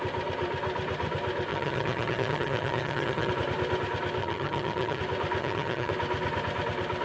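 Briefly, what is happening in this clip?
Small wooden fishing boat's engine running at a steady speed while trolling, a constant hum whose pitch does not change.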